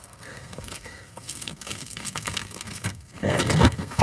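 Footsteps crunching and scuffing over loose broken rock and gravel on a mine floor: irregular crunches and clicks, growing denser and louder about three seconds in.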